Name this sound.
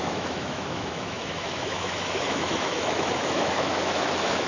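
ocean surf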